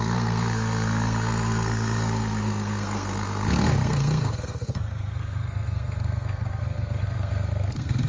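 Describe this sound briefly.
Small off-road vehicle engine running at a steady speed.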